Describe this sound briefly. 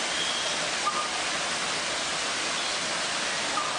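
Steady splash and rush of a small waterfall pouring over rocks, with a few faint, short high chirps over it.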